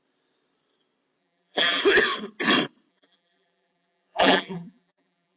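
A person coughing: a loud double cough about one and a half seconds in, then one more short cough about four seconds in.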